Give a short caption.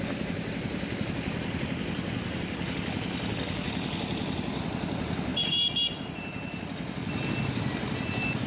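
Steady hum of motorcycle and motorcycle-tricycle engines in street traffic.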